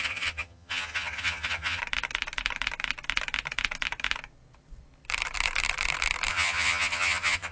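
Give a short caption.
Fast typing on a Monsgeek M3W mechanical keyboard fitted with Akko V3 Cream Blue Pro tactile switches and PBT keycaps.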